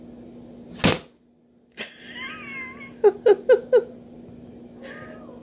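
A cat meows off-screen with a wavering, bending call about one and a half seconds in, followed by four short quick sounds and a fainter brief call near the end. A sharp knock sounds about half a second in, and a steady low hum runs underneath.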